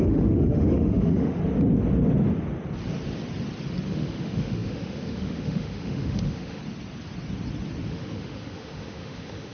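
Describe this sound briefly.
Rain falling steadily with a long roll of thunder.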